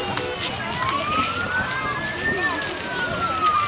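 A siren wailing in one slow cycle: its pitch climbs from about a second in, peaks a little past halfway, then slides back down toward the end.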